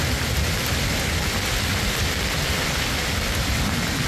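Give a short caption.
Steady heavy rain from Hurricane Helene falling on the woods, with a low rumble of wind on the microphone.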